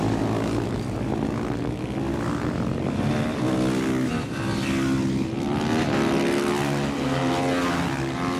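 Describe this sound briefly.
Supermotard motorcycles racing past through corners, several engines at once revving up and down as the riders change gear and pass by.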